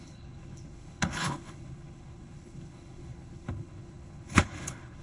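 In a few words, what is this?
knocks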